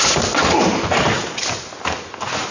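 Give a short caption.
Thuds and slaps of bodies, hands and bare feet on a padded mat as a kenpo self-defense technique is run at speed, ending with a man dropping onto the mat.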